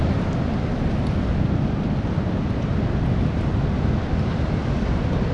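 Wind buffeting the microphone over the steady rush of surf.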